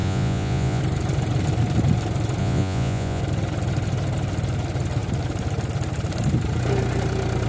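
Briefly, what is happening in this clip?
John Deere tractor's diesel engine running steadily under load as the tractor strains to pull a loaded trailer out of deep sand where it is stuck.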